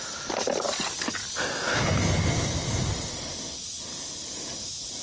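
Steady high chirring of crickets and other insects, with a few sharp clicks in the first second and a half and a short low rustling rumble about two seconds in, from handling the catfish and pliers.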